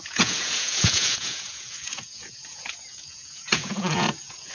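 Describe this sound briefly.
Long-poled harvesting blade cutting into oil palm frond bases: a string of sharp chopping knocks and fibrous crunches, with the palm fronds rustling and thrashing after several strokes.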